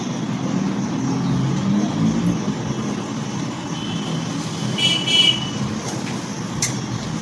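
Steady low background rumble with a short high-pitched toot about four and a half seconds in.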